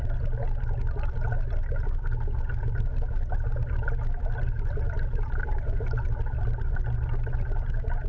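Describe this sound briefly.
Steady, muffled underwater rumble picked up by a GoPro Hero 3 Black inside its waterproof housing, with water moving past it, and a faint steady drone over it the whole time.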